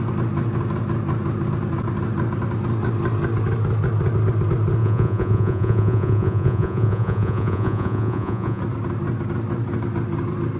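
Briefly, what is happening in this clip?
2021 Polaris Indy VR1 850 snowmobile's two-stroke twin engine, with a freshly installed GGB trail can exhaust, running at idle.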